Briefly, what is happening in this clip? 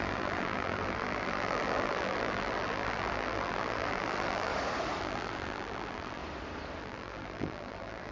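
Road traffic on a busy city street.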